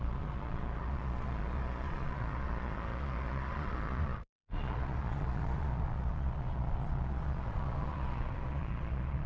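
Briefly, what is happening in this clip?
Steady engine and road noise heard inside a moving car.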